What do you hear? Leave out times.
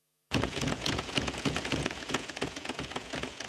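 A crowd of assembly members applauding.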